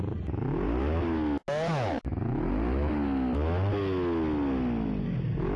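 Kawasaki Ninja sport motorcycle engine revved hard several times, each rev rising and falling steeply, to rev-bomb a crowd. The sound is very loud and cuts out briefly twice about one and a half seconds in.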